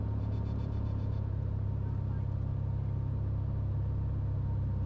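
Piston engine and propeller of a single-engine light aircraft droning steadily, heard inside the cabin during the landing approach. About half a second in, a quick string of high-pitched pulses lasts about a second.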